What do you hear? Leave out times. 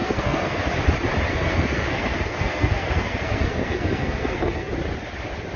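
Strong wind buffeting the microphone in uneven low rumbles, over the steady wash of ocean surf.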